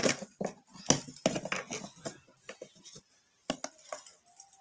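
Metal wire whisk clinking against a steel pot while beating curd: a quick, irregular run of clicks and scrapes that stops about three seconds in, followed by a few more taps.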